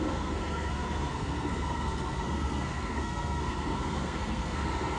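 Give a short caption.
Running noise heard from inside the cabin of a Hankyu 2300 series electric train at speed: a steady rumble of wheels on rail.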